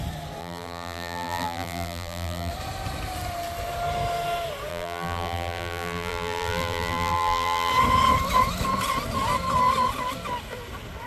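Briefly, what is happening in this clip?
Pro Boat Sonic Wake radio-controlled boat's brushless electric motor whining at speed over the water. Its pitch rises and falls as the throttle is worked.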